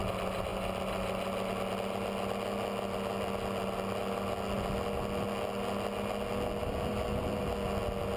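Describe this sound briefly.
A multirotor tricopter's electric motors and propellers whine steadily in flight, heard from the onboard camera, over a rush of air. The pitch wavers slightly as the throttle shifts.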